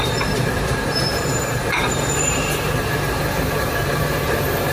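Steady low rumble of a busy restaurant, with a single sharp clink of a ceramic bowl about two seconds in as bowls are handled at the counter.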